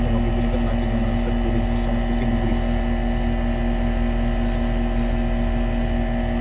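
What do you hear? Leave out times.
Outdoor central air-conditioner condensing unit running steadily: the hermetic compressor's hum together with the condenser fan. The system is undercharged and is being topped up with refrigerant while it runs.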